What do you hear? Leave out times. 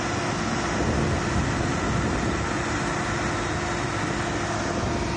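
Dynapac F141C asphalt paver running steadily under load.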